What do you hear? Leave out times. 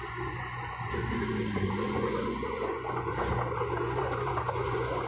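Small crawler bulldozer's diesel engine running.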